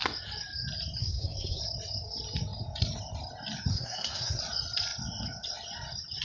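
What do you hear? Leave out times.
Insects chirring in a steady high buzz.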